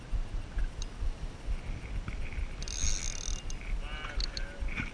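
Wind buffeting the camera microphone with water noise around a drifting boat, a steady low rumble. About three seconds in comes a brief high hiss, and a second later a short squeaky, wavering sound.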